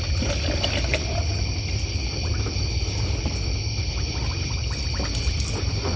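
Antifreeze coolant pouring from a jug through a long funnel into a heater core hose, filling the heater core by hand to push air out of it. A steady high insect trill runs behind it.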